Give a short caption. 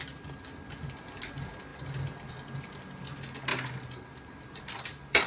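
Sheet of paper being handled at a desk.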